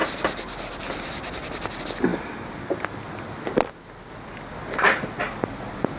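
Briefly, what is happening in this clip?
Graphite pencil shading on notebook paper being blended: quick, fine rubbing strokes on the paper.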